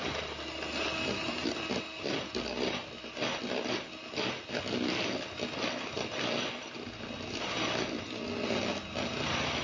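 Electric hand mixer running, its beaters whipping egg whites with sugar in a bowl toward a thick meringue, with irregular clicking of the beaters against the bowl.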